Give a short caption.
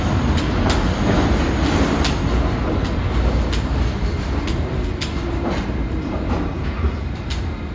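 R46 subway train pulling into an underground station: a loud, steady rumble of steel wheels on rail that slowly fades as the train slows to a stop.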